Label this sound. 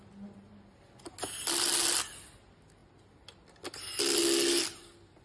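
electric screwdriver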